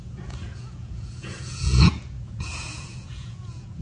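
Newborn Newfoundland puppies nursing against their mother, with soft breathing and snuffling, and one short, much louder noise about one and a half seconds in.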